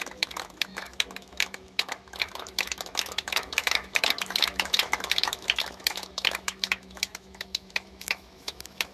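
A small crowd clapping by hand, uneven claps that thin out near the end.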